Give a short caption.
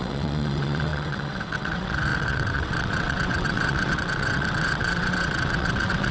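WLtoys V303 Seeker quadcopter's motors and propellers buzzing steadily, heard from its onboard camera.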